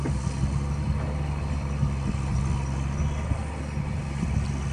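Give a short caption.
A heavy vehicle's engine running steadily at a low, even pitch.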